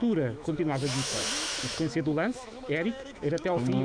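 A man's voice giving Portuguese-language TV commentary on the futsal match, played back fairly quietly, with a short hiss about a second in.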